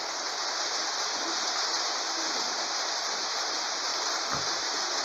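Steady background hiss, with a single soft knock about four seconds in as a hot glue gun is set down on a plastic cutting mat.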